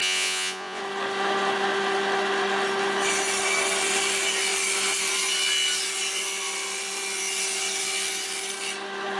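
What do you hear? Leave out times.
Table saw ripping wooden boards along the fence: a steady motor whine under the harsh rasp of the blade cutting.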